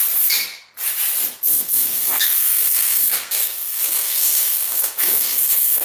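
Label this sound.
compressed air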